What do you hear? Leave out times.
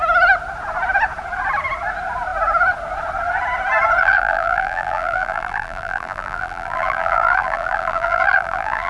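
Mountain brown frogs (Rana ornativentris) calling in a dense chorus: many short calls overlap without a break.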